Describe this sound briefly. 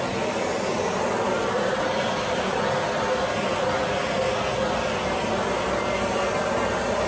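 Hose-fed torch flame blowing steadily as it heat-shrinks window tint film onto a car's curved rear glass.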